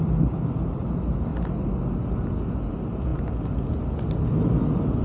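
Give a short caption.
Traffic noise at a stop.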